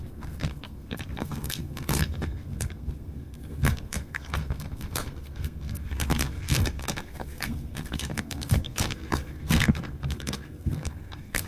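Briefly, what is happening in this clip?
Fingertips tapping and scratching on the textured surface of a round relief picture of the Earth: soft, irregular taps and scrapes, with a few louder scrapes.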